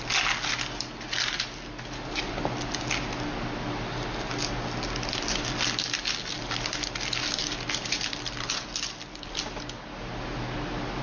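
Dry onion skin being peeled off by hand: irregular papery crackling and tearing in short clusters, over a steady low hum.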